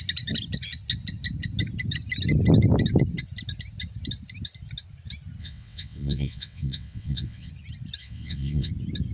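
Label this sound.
birds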